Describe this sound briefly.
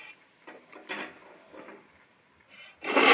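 A hand rubbing and sliding over a cast aluminium motorcycle primary chain cover lying on a steel bench, with soft scrapes and a small click.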